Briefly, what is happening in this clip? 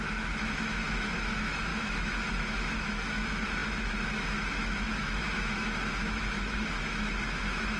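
Steady drone of a single-engine light airplane's piston engine and propeller, heard from a camera mounted outside under the wing.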